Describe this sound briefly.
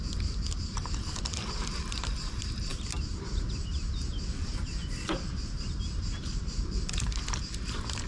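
Steady high chirring of crickets over a low background rumble, broken by a few sharp clicks and two short rattles from a fishing reel being handled and wound in.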